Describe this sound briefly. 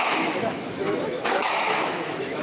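Squash ball being hit to and fro during the pre-match warm-up.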